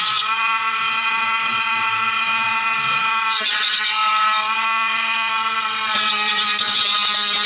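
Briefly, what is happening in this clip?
Green mini rotary tool (small hand-held electric drill/grinder) running with a steady high motor whine, its pitch sagging briefly several times as the bit bites into a rolled-paper part.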